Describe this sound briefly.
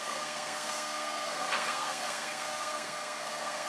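Steady rushing background noise.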